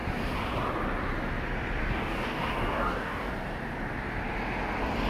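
Road traffic going by: the tyre-and-engine rush of vehicles swells and fades about every two to three seconds, over a low wind rumble on the microphone.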